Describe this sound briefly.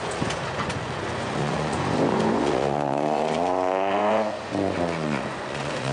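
A freight train's covered hopper cars rolling past with a steady rumble and scattered wheel clicks.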